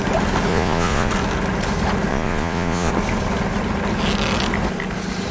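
A sailboat's inboard engine running steadily as the boat motors under the half-hoisted mainsail, with wind and water hiss over it. The low rumble drops away about four and a half seconds in.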